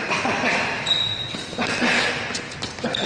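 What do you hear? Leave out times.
A boxer shadowboxing at speed on a hardwood gym floor: quick, irregular footfalls and sneaker squeaks, mixed with short sharp breaths on the punches.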